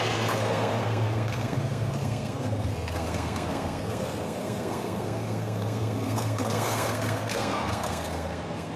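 Skateboard wheels rolling on a smooth hard plaza floor, a steady low rumble, broken by a few sharp board clacks: one about half a second in and more near the end. Voices of people nearby chatter underneath.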